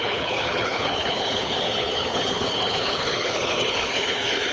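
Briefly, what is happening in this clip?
Radio-controlled scale trucks' electric motors and gearboxes whining, the pitch rising and falling as they crawl through mud, over a steady din of hall noise.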